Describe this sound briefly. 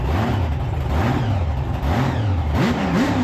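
Race car's engine heard from inside the caged cockpit, revving up and dropping back over and over as the car drives through deep mud.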